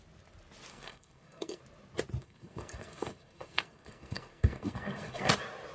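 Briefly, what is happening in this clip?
A gel printing plate and sheets of paper being handled on a desk: scattered rustles, light taps and soft peeling sounds as the plate is lifted off the print and set down.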